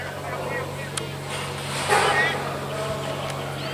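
Distant shouts and calls from players and spectators at a rugby match, with one louder shout about two seconds in, over a steady low hum.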